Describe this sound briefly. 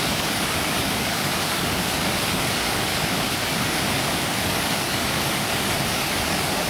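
Waterfall: water pouring over rock in a steady, unbroken rush.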